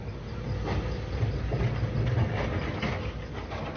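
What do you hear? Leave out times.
Sumitomo hydraulic excavator's diesel engine running under varying load, its hum rising and falling as it works, with irregular knocks and clunks of rock being handled and dropped into a steel dump-truck bed.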